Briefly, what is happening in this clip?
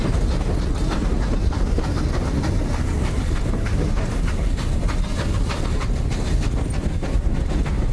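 Steam-hauled passenger train's coaches rolling along the track: a steady rumbling clatter.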